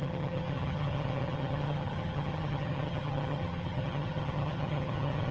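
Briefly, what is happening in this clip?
Caterpillar C15 inline-six diesel of a 2006 Peterbilt 379 running at low revs while the truck reverses slowly with B-train trailers.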